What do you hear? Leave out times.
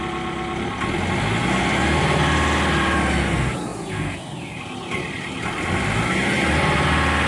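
Volvo MW500 cold planer's diesel engine running steadily.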